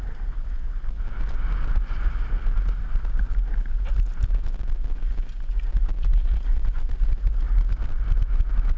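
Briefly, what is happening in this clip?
Wind buffeting a helmet-mounted camera's microphone on a fast downhill mountain bike descent, over a steady low rumble of knobby tyres on a dry dirt trail with the bike's chatter and rattles over the rough ground.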